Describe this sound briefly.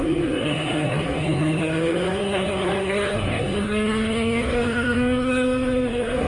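100cc two-stroke kart engine, direct drive with no clutch, running hard around a track. Its revs drop several times as the kart slows for corners and climb again on the straights.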